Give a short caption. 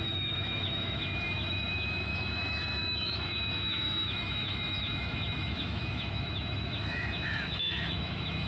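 WDG4 diesel locomotive's 16-cylinder EMD 710 two-stroke engine running as the locomotive moves along the track.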